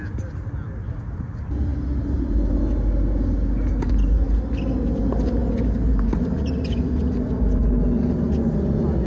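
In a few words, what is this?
vehicle engine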